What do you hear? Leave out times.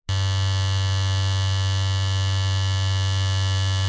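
Electric football game's vibrating metal field buzzing steadily, the motor-driven vibration that moves the figures.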